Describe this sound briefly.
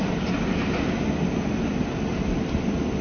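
A car passes close by and drives off.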